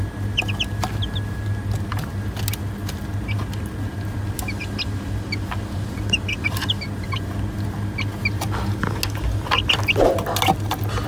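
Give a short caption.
Young chicks peeping and chirping while feeding, with scattered sharp taps that fit beaks pecking on the plastic feeder.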